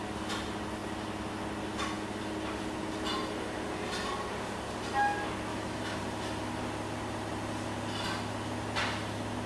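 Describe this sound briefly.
Heavy diamond-plate steel cabinet being shoved across a concrete floor, giving about ten irregular metallic knocks and clanks, over a steady low hum.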